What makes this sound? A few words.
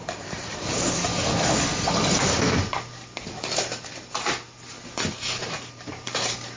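sliding door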